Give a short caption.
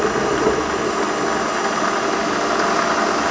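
Warco WM180 bench lathe running at raised speed while a centre drill in its chuck cuts into a metal block: a steady motor and spindle whine mixed with cutting noise that grows steadily louder as the drill is fed in deeper.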